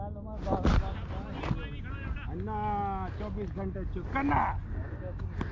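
Indistinct voices of several people talking, with a sharp knock right at the start and another about half a second in.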